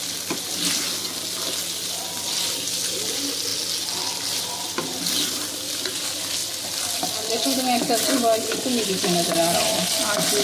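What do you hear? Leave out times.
Diced raw chicken sizzling in hot oil in a non-stick wok, stirred steadily with a wooden spatula that scrapes and knocks against the pan now and then.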